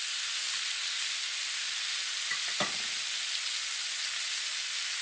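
Boneless ribeye steak sizzling steadily on a hot ridged grill pan as it is turned with tongs and set back down for crosshatch grill marks. One sharp click sounds about two and a half seconds in.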